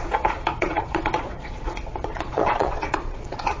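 Spoon stirring flour into water in a glass Pyrex measuring cup, mixing a flour slurry for thickening. It makes a run of light, irregular clinks and taps against the glass, several a second.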